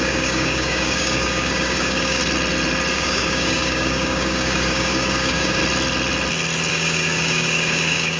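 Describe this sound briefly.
Fishing boat's engine running steadily, heard from on board.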